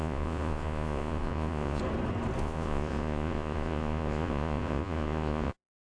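Car interior noise while driving: a steady low rumble of engine and road that cuts off suddenly near the end.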